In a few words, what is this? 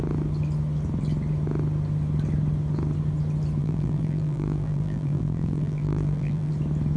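cat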